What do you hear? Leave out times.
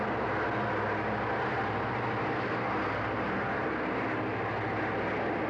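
Diesel-hauled train passing: a locomotive engine's low, steady drone over the continuous rumble of rolling rail cars.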